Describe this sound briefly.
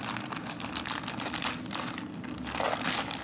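Plastic courier mailer bag crinkling and crackling as hands crumple it and tear it open.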